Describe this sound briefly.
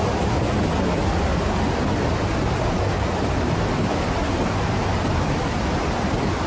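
Steady, loud rushing roar of a waterfall's falling water.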